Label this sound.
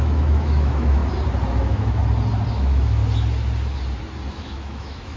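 vehicle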